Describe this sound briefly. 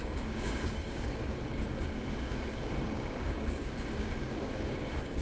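Container wagons of a freight train rolling past close by: a steady rumble with wheels clacking over the rail joints.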